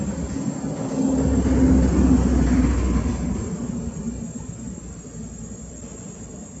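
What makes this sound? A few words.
engine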